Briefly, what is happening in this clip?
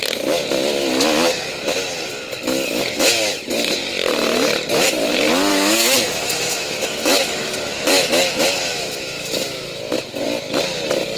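Two-stroke dirt bike engine revving up and falling back over and over as it is ridden hard along a rough trail, with clatter and knocks from the bike over bumps.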